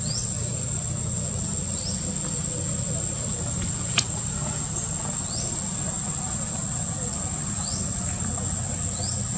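Steady high-pitched insect drone with short rising chirps every second or two, over a low rumble of outdoor background; a single sharp click about three and a half seconds in.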